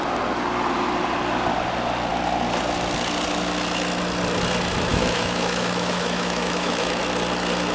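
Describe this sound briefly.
Homemade electric lawnmower with a Century electric motor running at 1725 rpm, giving a steady hum.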